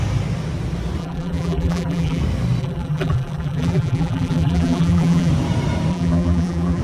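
Motor vehicle engine running, a low drone whose pitch rises in the second half, with two light clicks about three seconds in.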